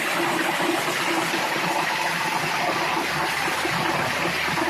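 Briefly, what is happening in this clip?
Heavy rain pouring down steadily, splashing onto a paved driveway, with water streaming off a roof edge onto the ground.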